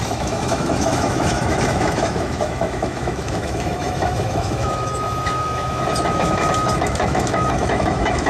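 Caterpillar D8T crawler dozer working a stump: its diesel engine runs steadily under load while the steel tracks clank and squeak. A thin high whine sounds for about two seconds midway, and a quick run of metallic clanks comes near the end.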